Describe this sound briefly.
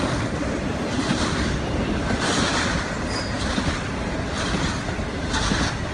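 Double-stack intermodal freight cars of a CSX train rolling past: a steady rumble of wheels on rail.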